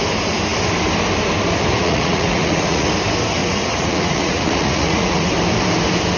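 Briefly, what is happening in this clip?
Gravity-feed spray gun hissing steadily as it sprays single-stage paint, with a lower steady rush underneath.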